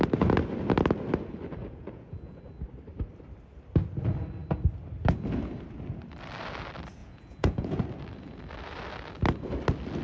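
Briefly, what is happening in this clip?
Fireworks display: a rapid, unbroken barrage of shell bangs.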